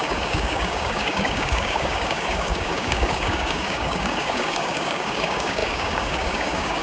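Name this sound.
stream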